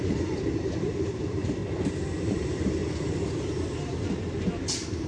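Electric multiple unit (EMU) local train passing close at speed: a steady rumble with wheels clattering over the rail joints. A short, sharp high-pitched sound cuts through about four and a half seconds in.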